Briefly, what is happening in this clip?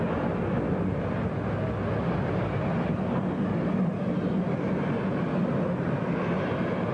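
Jet engine noise from a British Airways Boeing 747-200's four Rolls-Royce RB211 engines at take-off power as it climbs away after lift-off, heavy and steady throughout.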